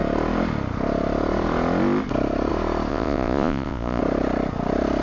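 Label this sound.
dirt bike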